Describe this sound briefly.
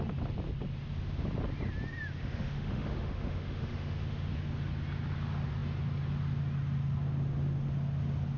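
Motorboat engine running at a steady speed with a constant hum, over rushing water and wind buffeting the microphone.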